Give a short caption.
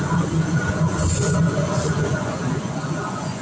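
Handling noise as toys and the phone are moved about.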